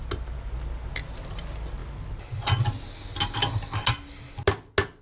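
Hammer striking a steel punch against a small metal part held in a steel bench vise, to break the part open: light metal clinks and taps at first, then sharper strikes, the loudest three in quick succession about a second before the end, with a bright metallic ring.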